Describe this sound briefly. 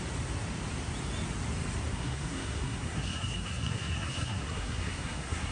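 Steady outdoor city ambience: a continuous low rumble of road traffic, with a few brief faint high tones.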